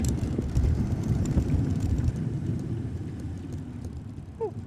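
Low rumble of wind and traffic while riding a bicycle in city traffic, fading steadily as the bike slows. There is a brief squeak about four and a half seconds in.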